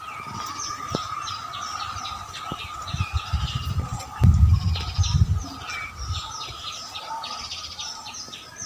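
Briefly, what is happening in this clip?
Small birds chirping many short notes over a steady high-pitched tone.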